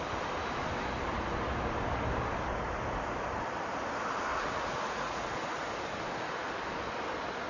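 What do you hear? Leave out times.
Steady outdoor background rumble and hiss, with a low rumble that swells and drops away at intervals.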